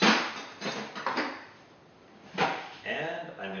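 Fresh ice cubes dropped into an empty rocks glass, clinking against the glass, with the loudest clink right at the start and a few more over the next two and a half seconds.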